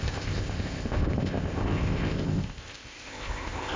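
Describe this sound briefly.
Wind buffeting a chest-mounted GoPro at speed over the rumble and rattle of a Commencal Meta HT hardtail mountain bike's tyres and frame on a dry dirt trail.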